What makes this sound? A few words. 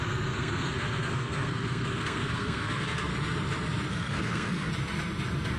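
subway train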